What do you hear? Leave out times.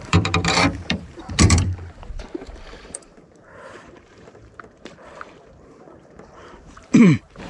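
Knocks and thumps of fishing gear being handled against a small fishing boat's hull and deck.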